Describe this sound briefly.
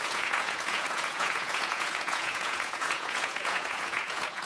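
Audience applauding.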